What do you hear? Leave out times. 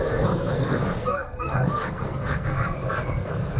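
A team of sled dogs in harness barking and yelping in an excited chorus, many voices overlapping, eager to run at a race start. A steady low rumble lies underneath.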